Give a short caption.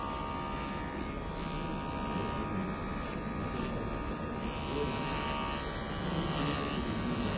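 Cordless electric hair trimmer running with a steady buzz as it trims a man's beard.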